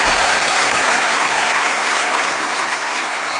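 Audience applauding, a dense even clapping that fades down toward the end.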